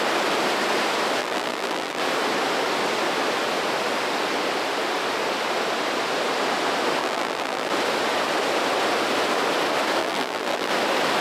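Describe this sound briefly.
The Breitach river rushing through a narrow rock gorge: a steady, even rush of white water.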